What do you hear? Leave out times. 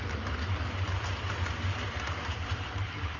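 Model railway train running on the layout.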